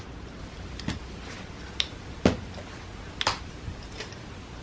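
Scattered light taps and clicks, about six in five seconds, the loudest about two and a half seconds in.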